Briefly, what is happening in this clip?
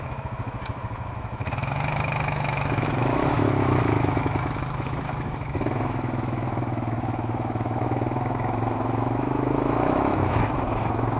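Honda ATV's single-cylinder engine running at low trail speed, its note rising and falling with the throttle as the quad picks over rough dirt, with rattles and knocks from the machine over bumps.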